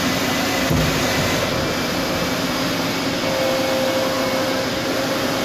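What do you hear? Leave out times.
Doosan Puma 500 CNC turning center running with its spindle turning: a steady mechanical hum with two held tones.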